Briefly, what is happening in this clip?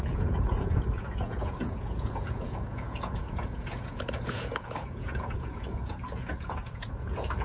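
Aluminum jon boat moving across a lake: water rushing and slapping against the metal hull over a steady low rumble that swells and eases.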